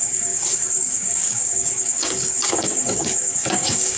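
Small clicks and rustles of stripped cable wires being bent and handled by hand, with a cluster of sharp ticks in the second half, over a steady high-pitched cricket trill.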